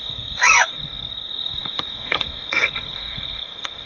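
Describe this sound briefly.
Lip squeaks made by a hunter to call in foxes, imitating distressed prey.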